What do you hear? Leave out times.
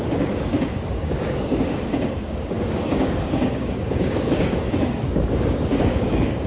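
Long freight train of autorack cars rolling past close by: a steady rumble of steel wheels on rail with a rhythmic clickety-clack over the rail joints.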